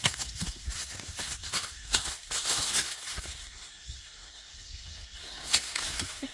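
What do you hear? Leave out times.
Steady, high-pitched insect drone, typical of crickets or cicadas, with scattered scrapes and rustles of dry bamboo leaves as a machete digs at a bamboo clump's roots.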